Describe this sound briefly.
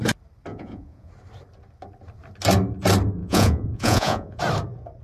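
Cordless impact driver hammering in short trigger bursts on screws in rusty truck sheet metal.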